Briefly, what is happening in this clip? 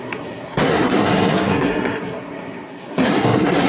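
Aerial fireworks shells bursting overhead.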